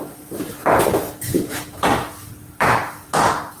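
Heeled shoes clicking on a ceramic tile floor: about five footsteps, roughly a second apart, each followed by a short echo, over a faint steady hum.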